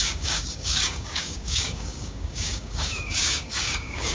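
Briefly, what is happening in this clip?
Bristle paintbrush scrubbing stain onto a rough log post.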